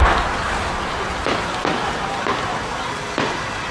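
Fireworks: a deep thump from a size 10 (12-inch) shell going up at the start, then four sharp, separate cracks of small firework reports spread over the next few seconds.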